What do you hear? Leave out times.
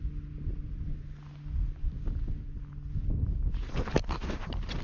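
Wind buffeting the microphone while a hiker runs down rocky ground, footsteps scuffing and knocking on stone.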